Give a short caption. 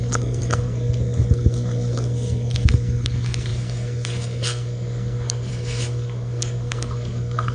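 American Akita puppy biting and crunching an ice cube.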